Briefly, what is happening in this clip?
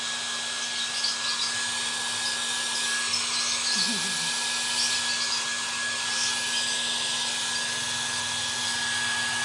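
Electric hair dryer running steadily, a rush of air with a constant high whine and low hum, blowing a Persian cat's fur dry after its bath.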